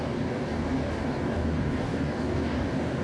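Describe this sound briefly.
Steady background rumble and hum of vehicles and machinery, with a few faint steady tones above it. Nothing starts or stops.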